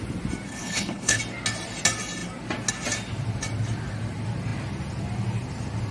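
Stainless-steel plates clinking and scraping as they are handled and set against each other on a table. There are a few sharp clinks in the first half and one louder knock near the end, all over a steady low hum.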